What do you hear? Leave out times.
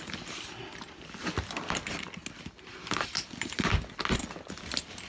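Metal strap clips and hardware of a Rebecca Minkoff Morning After leather handbag clinking and clicking as the strap is hooked and the bag is handled by its straps, with some rustling of the bag.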